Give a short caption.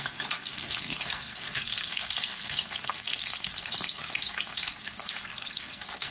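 A few light clicks and knocks.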